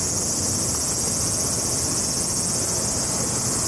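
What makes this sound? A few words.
insects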